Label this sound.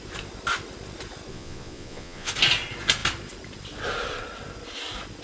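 cloth rubbing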